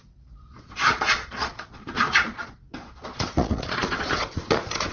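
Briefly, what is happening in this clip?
Paper documents and a USPS Priority Mail envelope being handled: rustling and crinkling in irregular bursts with a few short pauses.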